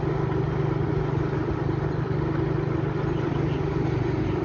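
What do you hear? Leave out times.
Vehicle engine running at a steady speed on the move, a constant low hum with wind and road noise over it.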